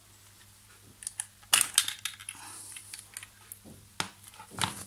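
Hard plastic clicks and rattles from a handheld infrared thermometer as its battery compartment cover is opened and the 9-volt battery snap lead is pulled out: a series of separate sharp clicks, the loudest about two seconds in and again near the end.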